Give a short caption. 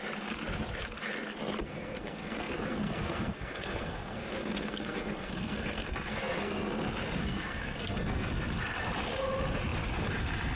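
Mountain bike rolling along a dirt singletrack: steady tyre rumble and wind noise on the microphone, with scattered clicks and rattles from the bike.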